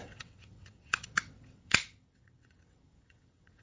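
Small plastic light case being fitted back together by hand: a few sharp plastic clicks, two close together about a second in and a louder one near the middle, with faint handling ticks between.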